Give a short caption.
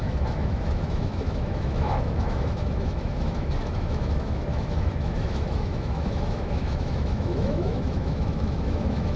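Steady low rumble of a moving passenger train heard from inside the carriage by the doors: wheels running on the rails and the coach's running noise.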